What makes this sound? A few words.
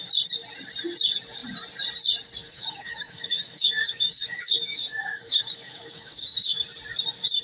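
birds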